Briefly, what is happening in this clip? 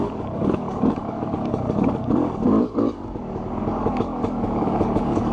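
TM EN 300 two-stroke single-cylinder enduro motorcycle engine running, the revs rising and falling as the throttle is worked over and over. Knocks and clatter from the bike picking its way over a rocky creek bed run through it.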